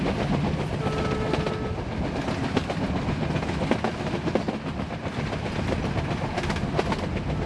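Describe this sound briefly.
Metre-gauge train running at speed, heard from an open coach door: a steady rumble and clattering of wheels over the rail joints.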